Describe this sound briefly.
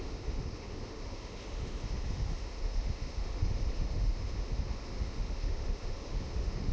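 Wind buffeting the microphone in uneven gusts over the steady rush of river water spilling across a low weir.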